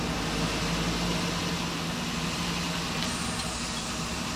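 Hummer H2's V8 engine running at steady low revs as the truck crawls up a rock ledge.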